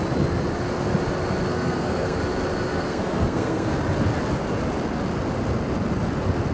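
Steady rush of airflow and wind on the model's onboard microphone, with the faint steady whine of a Freewing Hawk's 70 mm electric ducted fan underneath, as the model jet flies a low landing approach.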